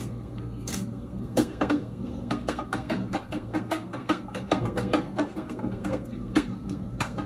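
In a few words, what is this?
spoon stirring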